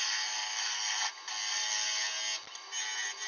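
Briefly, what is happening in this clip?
Turning tool cutting a partly seasoned spalted ash bowl blank spinning on a wood lathe: a steady hiss of shavings, broken many times by short pauses as the tool comes off the wood.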